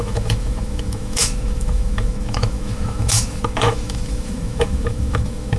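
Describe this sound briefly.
Flush side cutters snipping the excess component leads off the underside of a soldered circuit board.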